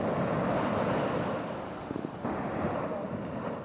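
Sea surf breaking and washing up over a sandy beach, with wind buffeting the microphone. One wash of foam eases off about one and a half seconds in and the next swells in just under a second later.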